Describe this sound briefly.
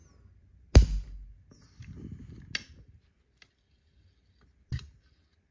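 Small steel tattoo-machine parts and an Allen key clicking and knocking against a cast-metal vise, a few scattered sharp strikes with quiet handling between them.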